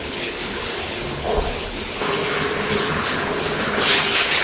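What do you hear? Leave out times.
Shower water spraying onto a tiled shower floor.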